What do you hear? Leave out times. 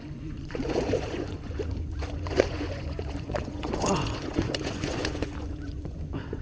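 A hooked bass thrashing and splashing at the water's surface beside a kayak.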